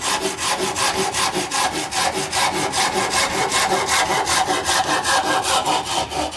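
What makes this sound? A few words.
handsaw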